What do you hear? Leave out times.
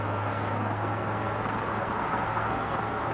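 Diesel-electric locomotives of an approaching freight train heard from a distance: a steady low engine hum over a broad outdoor rumble.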